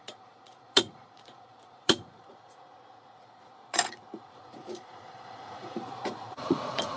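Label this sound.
hammer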